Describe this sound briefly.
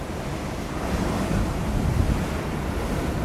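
Waves washing on a pebble storm beach.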